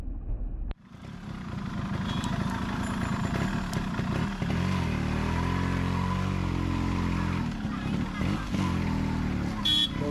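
Yamaha RX100's two-stroke single-cylinder engine running as the motorcycle is ridden, its revs rising and falling. The sound cuts out sharply about a second in, then builds back up.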